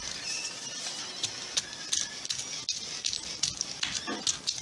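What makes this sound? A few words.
stone pounding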